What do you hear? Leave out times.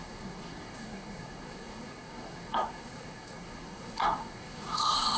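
Kitchen knife slicing through a block of Spam and knocking on a wooden cutting board.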